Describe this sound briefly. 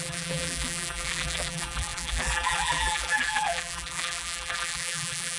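Egg fried rice sizzling in a nonstick frying pan as a wooden spatula stirs and scrapes it, with scattered light clicks.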